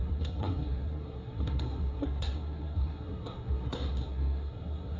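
Scattered light clicks and taps of small metal transmission valve-body parts being handled on a workbench, about nine in all, the sharpest a little under four seconds in, over a steady low hum.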